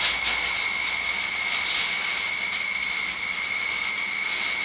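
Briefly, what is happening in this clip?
Hot oil sizzling in a wok.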